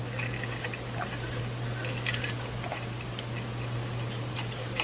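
A person drinking a sparkling drink from a glass in continuous gulps: soft swallowing clicks and small mouth sounds, scattered irregularly over a steady low hum.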